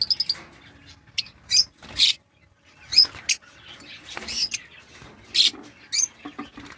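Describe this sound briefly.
Caged lovebirds calling: sharp, shrill chirps scattered throughout, with several bursts of rapid, dense chattering.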